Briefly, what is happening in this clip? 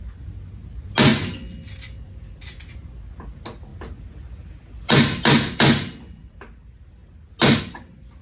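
Hammer blows on a steel punch, driving out the centre pin of a pot-metal rivet in a car door's lock-actuator bracket. There are six sharp metallic strikes, spaced irregularly.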